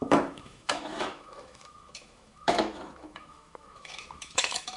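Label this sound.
gas lighter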